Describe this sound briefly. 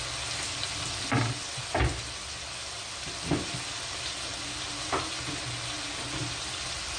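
Pinakbet vegetables (string beans, eggplant and long green chilies in shrimp paste) sizzling in a hot wok, a steady frying hiss.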